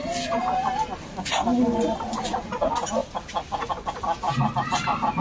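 Aseel chickens clucking: scattered low calls, then a fast, even run of short clucks in the second half, with a few sharp clicks between. The sound cuts off suddenly just before the end.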